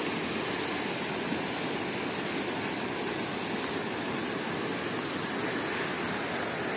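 Steady roar of white water rushing out through the open sluice gates of a river weir.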